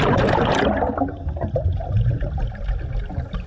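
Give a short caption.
Scuba regulator breathing heard underwater: loud rushing bursts of exhaled bubbles alternating with fainter hissing inhalations, over several breaths.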